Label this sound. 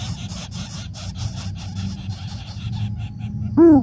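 coucal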